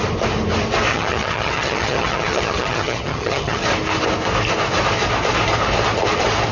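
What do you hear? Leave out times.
Shaving brush scrubbing and swirling Cella shaving-soap lather on a bearded face.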